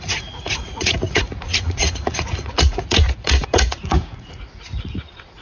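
Axe blade chopping and shaving along a wooden branch: a run of sharp wooden chops, thickest around two and a half to three and a half seconds in and stopping about four and a half seconds in.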